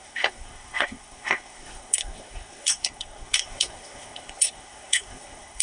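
A series of about a dozen short, sharp clicks and taps at irregular intervals, roughly two a second. The first few are duller and the later ones brighter.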